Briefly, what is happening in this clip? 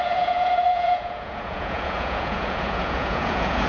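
Steam locomotive whistle sounding two long, steady blasts as the train approaches.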